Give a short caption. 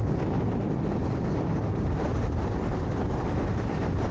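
Steady road and wind noise from riding a scooter through city traffic, with wind pressing on the microphone; the noise holds even, mostly low in pitch, with no clear horn or engine note standing out.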